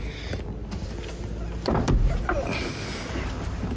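Handling and movement noise as someone climbs into a McLaren Senna's driver's seat, with one sharp knock about two seconds in.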